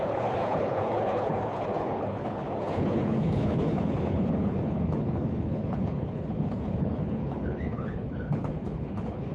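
Chicago 'L' rapid-transit train car running, heard from inside the car: a steady rumble of wheels on rail with a few clicks over the rail joints. The rumble shifts deeper about two and a half seconds in.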